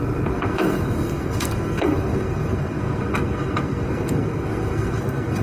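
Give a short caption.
Scattered sharp clicks and light knocks of a screwdriver and metal panel parts being handled as screws are taken out of an air-conditioner cabinet.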